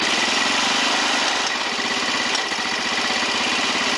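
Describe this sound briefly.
Honda Dream 4E's single-cylinder four-stroke engine being kick-started: a few short bursts of noise.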